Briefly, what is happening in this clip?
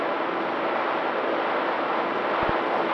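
Airflow rushing over a Volantex Ranger 1600 RC plane's onboard camera in flight, with the steady whine of its electric motor and propeller underneath.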